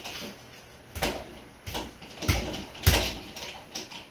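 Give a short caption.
Boxing gloves repeatedly punching a sideways double-end bag (kangaroo bag): a steady stream of sharp thuds, often in quick combinations of two or three, with brief lighter spells between.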